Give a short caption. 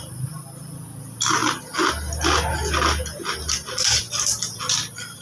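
Crispy salted-fish rempeyek crackers crunching as they are broken by hand and chewed: irregular short crackles.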